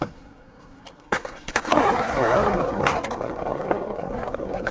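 Skateboard wheels rolling over rough asphalt: a steady rumble begins about two seconds in, after a couple of sharp clacks from the board.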